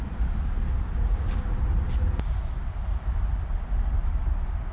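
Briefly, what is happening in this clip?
Insects calling in a steady high-pitched drone over a constant low rumble.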